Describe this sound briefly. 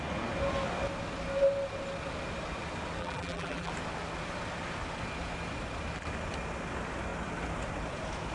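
Steady city street traffic with an articulated tram passing.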